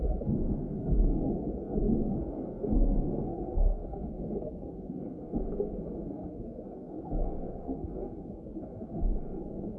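Muffled underwater water ambience: low gurgling and bubbling with irregular dull low thumps, and no treble.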